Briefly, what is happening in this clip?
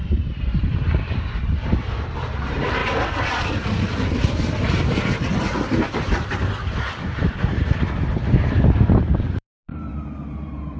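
Jet aircraft noise: a high whine falling in pitch.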